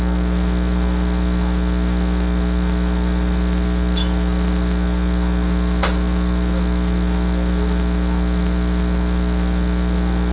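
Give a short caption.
Loud, steady electrical hum made of many even tones, from the recording equipment, with a handful of scattered sharp knocks.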